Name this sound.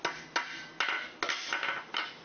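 hammer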